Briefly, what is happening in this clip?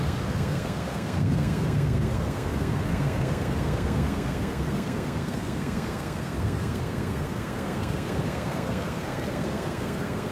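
A steady rushing hiss of water.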